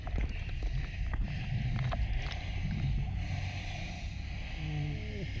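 Underwater sound at a commercial diver's helmet: a steady low rumble with scattered sharp knocks and clicks.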